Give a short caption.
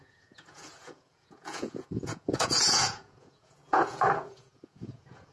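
Hands working a steel ruler and a thin iron sheet on a wooden workbench: light scratches of a pen marking a line along the ruler.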